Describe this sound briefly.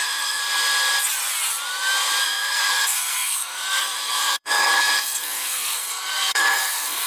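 CNC spindle whining steadily as an end mill cuts parallel slots across an aluminium heatsink profile, its pitch dipping again and again as the bit bites into the metal and recovering between passes.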